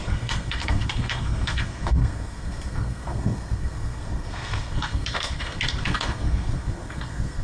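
Typing on a computer keyboard in two quick bursts of key clicks, the second starting about four and a half seconds in, with a single low thump between them about two seconds in.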